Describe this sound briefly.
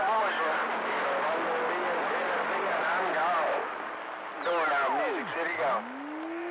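CB radio receiver on channel 28 (27.285 MHz) picking up skip.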